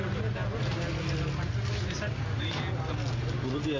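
Indistinct voices of people talking in a shop, over a steady low rumble.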